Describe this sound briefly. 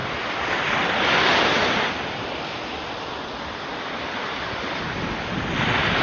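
Ocean surf: waves breaking and washing in.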